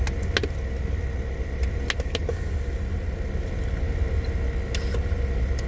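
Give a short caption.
Car engine idling, heard from inside the cabin as a steady low rumble with a faint steady hum over it. A few light clicks and taps come through at scattered moments.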